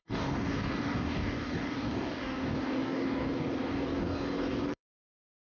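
BMW R1100GS boxer-twin motorcycle engine running steadily under way, a held engine tone over a loud rushing noise. It starts right after a brief gap and cuts off sharply about a second before the end.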